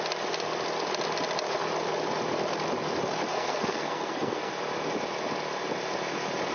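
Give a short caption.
Motorcycle engines running steadily on a gravel road, a continuous even drone with no marked revving.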